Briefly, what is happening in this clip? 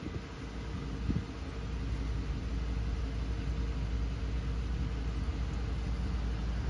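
School bus engine idling with a steady low hum while the bus's wheelchair lift platform is lowered to the ground.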